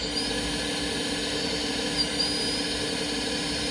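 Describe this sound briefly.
Small electric drive motors of a radio-controlled model construction machine running with a steady whine.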